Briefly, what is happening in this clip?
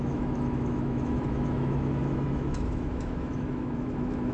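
Scania K360IB bus's DC13 inline-six diesel engine running steadily as the bus drives, with road noise.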